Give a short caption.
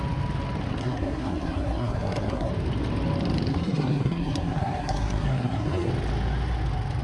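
Busy road traffic: cars and motorcycles running close by, a steady, dense engine rumble.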